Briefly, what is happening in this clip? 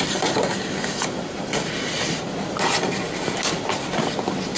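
Paper and card pages of a handmade junk journal being turned and handled: faint rustling and light taps.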